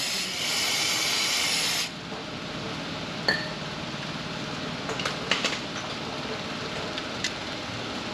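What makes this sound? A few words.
power tool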